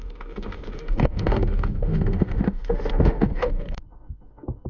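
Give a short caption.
Underwater noise picked up through an action camera's waterproof housing: a rush of water with a dense crackle of sharp clicks.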